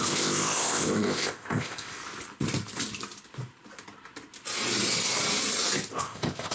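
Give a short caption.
Clear packing tape being cut with a small blade and torn off a heavily taped cardboard box.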